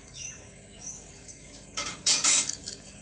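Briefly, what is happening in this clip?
Small birds chirping faintly in the background while cookware is handled at a gas stove.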